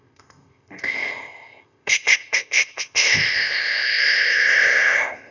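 A man breathing close to a microphone: a short breath about half a second in, then a longer breath out from about two and a half to five seconds in. In between come a few quick clicks.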